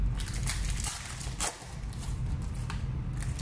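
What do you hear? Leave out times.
Foil trading-card packs being torn open and handled, giving irregular crinkling and crackling of the foil wrappers throughout. A steady low hum runs underneath.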